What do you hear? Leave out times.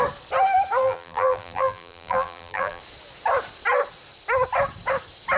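Beagles baying on a rabbit's track.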